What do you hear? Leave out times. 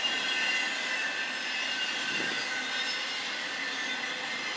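Double-stack intermodal container train rolling past: steel wheels rumbling and clattering on the rails, with steady high-pitched wheel squeal over the top.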